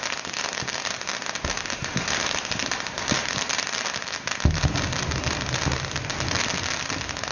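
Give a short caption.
Firecrackers and fireworks going off all over the city in a dense, continuous crackle of pops and bangs.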